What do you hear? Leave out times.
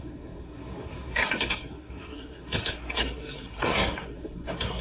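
Metal wire cooling rack with a tart pan on it clinking and knocking against a granite countertop as it is slid aside.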